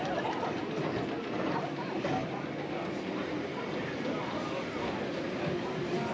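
Gerstlauer Euro-Fighter roller coaster train rolling steadily along its track into the station at the end of the ride, with riders' voices over the running noise.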